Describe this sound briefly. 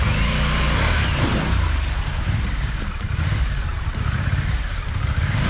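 Harley-Davidson Pan America's V-twin engine working through a rocky creek at low speed.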